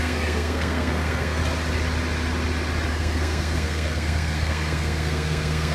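Idling train engine beside the platform: a steady low hum, with a second low tone coming in about four seconds in.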